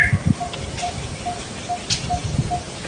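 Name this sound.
bird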